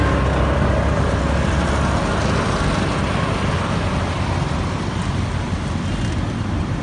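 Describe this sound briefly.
Steady outdoor street background of road traffic rumble, with no clear sound from the cat.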